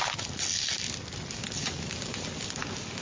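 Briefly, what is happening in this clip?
Paper sticker sheets and stationery rustling and crinkling as they are handled and shuffled.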